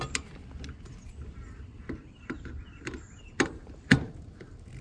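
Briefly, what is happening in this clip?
Hands handling wiring and a sensor lead in a heat pump outdoor unit's control panel: irregular clicks and taps of wire, connectors and sheet metal.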